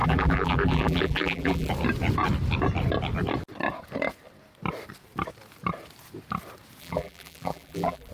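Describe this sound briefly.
Mangalitsa pigs grunting.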